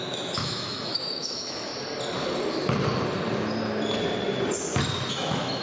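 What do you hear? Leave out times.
Basketball game play: sneakers squeaking on the court floor in many short, high squeaks, a ball bouncing, and players' voices.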